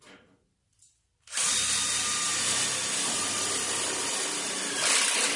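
Cordless drill running steadily for about four seconds, driving a self-tapping screw into the new sheet-metal rocker panel, briefly louder just before it stops. It starts about one and a half seconds in, after a few faint handling clicks.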